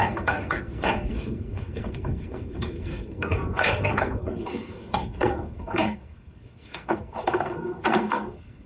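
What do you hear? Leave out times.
Scattered light clicks and metallic clinks of hand tools and parts as the air cleaner is taken off a wing mower's small petrol engine, with quiet pauses between.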